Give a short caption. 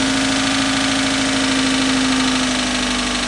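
Toyota GT86's FA20 flat-four engine idling steadily.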